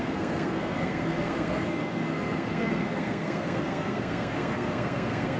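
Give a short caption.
A TRA E200-class (GE E42C) electric locomotive hauling a Chu-Kuang Express train pulls out of an underground station platform.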